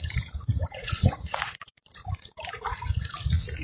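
River water splashing and dripping close by, with low rumbling bumps. The sound drops out briefly about halfway through.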